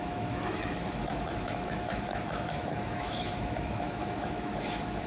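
Thick besan (gram-flour) batter being beaten by hand in a clay pot: irregular soft wet slaps and clicks, bunched between about a half and two and a half seconds in, over a faint steady hum.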